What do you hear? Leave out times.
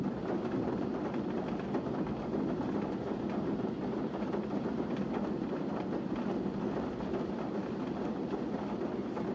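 Heavy rain in a strong gusting wind: a steady roar of rain pouring down and trees being blown about.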